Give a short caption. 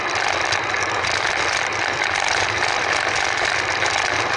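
Steady rush of wind and road rattle on a bicycle-mounted camera speeding downhill: a constant hiss with many small clicks and jolts from the road surface.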